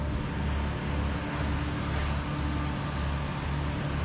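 A steady engine hum with a low throb that repeats a little under twice a second.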